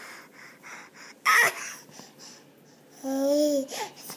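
A baby laughing in breathy, panting puffs, with one loud breathy shriek about one and a half seconds in. Near the end comes a drawn-out babbling "aah".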